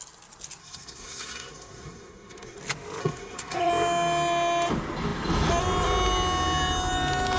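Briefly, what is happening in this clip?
A 1978 Porsche 911 SC's air-cooled flat-six being started.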